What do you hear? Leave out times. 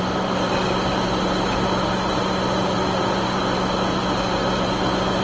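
Steady room hum and hiss with a held low tone, unchanging throughout, and no other sounds.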